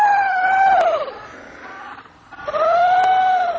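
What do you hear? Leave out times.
A person screaming: two long, high-pitched cries.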